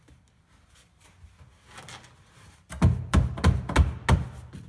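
A quick run of about six hand thumps, about three seconds in, as the glued foam pillar is pressed and knocked into place inside a plastic kayak hull, after some faint rubbing of hands on foam.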